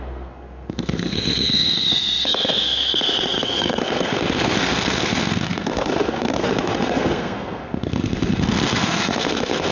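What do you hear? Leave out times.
Brothers Airboss II 100-shot barrage, a combination roman candle cake, firing rapid volleys of shots and bursts.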